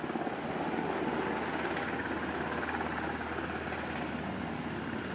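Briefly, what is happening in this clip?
Sikorsky Blackhawk helicopter's rotor and turbine engines running in a low hover as it descends to land. The sound grows steadily quieter.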